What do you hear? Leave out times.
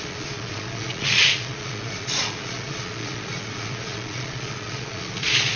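Metal scoop digging into a sack of green coffee beans and tipping them into a plastic bucket: short rasping rattles of beans, two pairs of them, over a steady low hum.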